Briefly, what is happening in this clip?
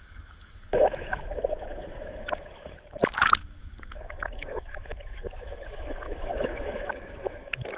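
Swimming-pool water heard from underwater: a muffled gurgling and bubbling, broken by about four loud splashing rushes of bubbles as swimmers plunge and flip down through the water.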